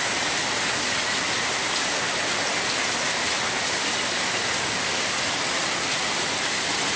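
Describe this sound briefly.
Heavy rain falling steadily onto a water-covered paved yard.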